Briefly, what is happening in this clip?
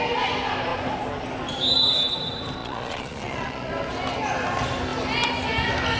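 Crowd chatter and mixed voices in a gymnasium during a volleyball timeout, over a steady low hum.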